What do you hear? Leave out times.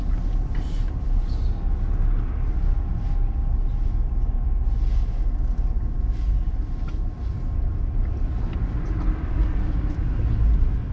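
Steady low rumble with scattered sharp clicks and knocks, and a faint hum in places.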